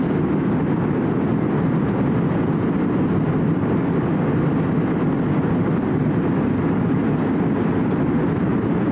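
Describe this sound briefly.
Steady cabin noise inside an Airbus A320-200 airliner in flight at altitude: a constant low drone of engines and airflow, even in level throughout.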